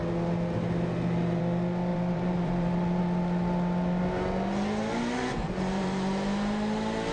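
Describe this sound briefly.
Turbocharged four-cylinder of a tuned, roughly 500 hp Lancia Delta Integrale 16v driven hard on track. Its revs climb and drop back again and again as it pulls through the gears.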